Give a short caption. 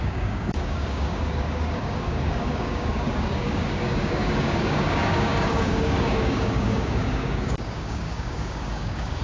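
City road traffic: cars passing on a busy multi-lane road with a steady low rumble of engines and tyres.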